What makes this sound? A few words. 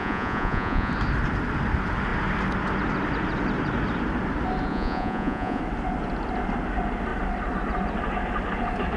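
steam train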